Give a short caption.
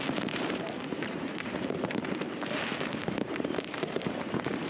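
Many fireworks and firecrackers going off at once across a city, a dense unbroken crackle of pops and bangs.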